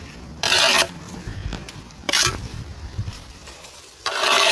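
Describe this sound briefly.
Steel brick trowel scraping wet mortar across brickwork in short strokes, with a few sharp knocks and clinks of the trowel on brick between them.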